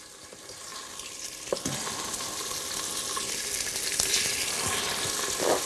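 Beef cubes sizzling in hot olive oil in the stainless inner pot of an electric multicooker on its sauté setting, a crackling hiss that grows louder as more pieces go in to brown.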